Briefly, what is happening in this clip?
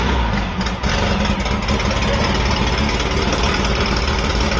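Off-road race car engines idling.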